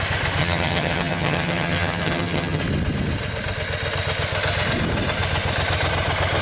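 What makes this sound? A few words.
motorcycle engine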